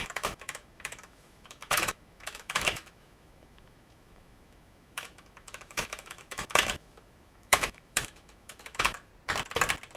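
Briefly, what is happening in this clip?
Typing on a computer keyboard: irregular bursts of quick keystrokes.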